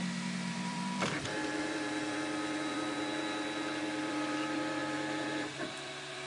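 MakerBot Replicator 2's stepper motors whining in steady tones as the printer moves its build platform and extruder into position to begin a print. The pitch changes abruptly with a click about a second in and again near six seconds.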